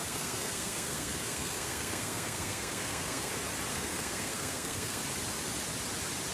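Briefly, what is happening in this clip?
Steady, even rush of water from a waterfall and the rocky mountain stream cascading below it.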